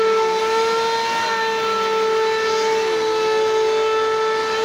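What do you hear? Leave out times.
Bissell PowerForce Compact bagless upright vacuum cleaner running as it is pushed over a rug: a loud, steady, high motor whine, its pitch dipping briefly now and then.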